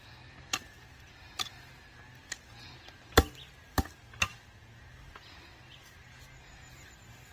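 Garden fork chopping into dry, stony soil: about seven sharp strikes, roughly one a second at first and then closer together. The loudest strike falls near the middle, and the strikes then stop.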